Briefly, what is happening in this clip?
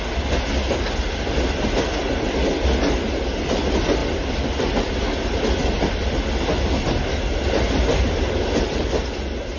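Long model freight train of plastic boxcars rolling along plastic track.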